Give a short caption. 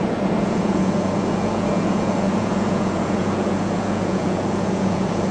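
Steady mechanical hum: an even rushing noise with a low drone under it.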